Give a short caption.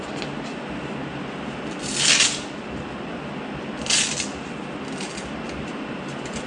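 Velcro straps on a paramotor frame being ripped open.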